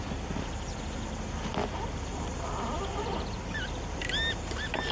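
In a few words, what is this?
bird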